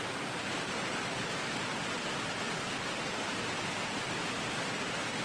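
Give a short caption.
Steady rush of water from a tall waterfall that is mostly frozen into an icefall, with water still falling over its upper tiers: an even hiss with no lulls.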